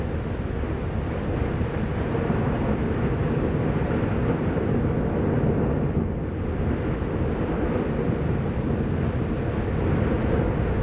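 Steady low roar of the Fagradalsfjall volcanic eruption, a deep rumble with no distinct bangs, its higher hiss thinning briefly about halfway through.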